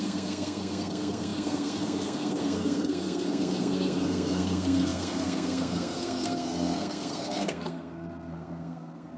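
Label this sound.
washing machine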